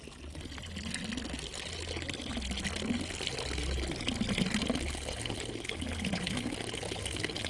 Florac, Traverse du Fourniol, the fountain
Florac, France, 14 July 2011, 19:53